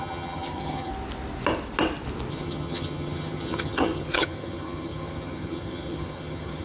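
Steel knife cutting a Spanish potato omelette and striking the ceramic plate under it: two pairs of sharp clinks, about two seconds apart.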